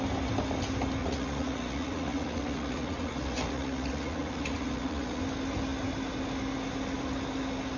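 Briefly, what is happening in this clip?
Mack MR garbage truck running its Heil Formula 4000 rear packer: the engine is held at raised speed to drive the hydraulics, giving a steady whine.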